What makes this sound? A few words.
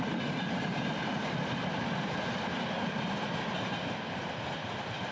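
freight train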